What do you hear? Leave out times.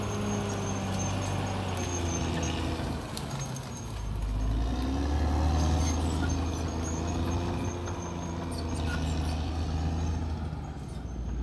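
Caterpillar D6R XL bulldozer's diesel engine working while the blade pushes into felled trees and brush. The engine revs up and drops back several times.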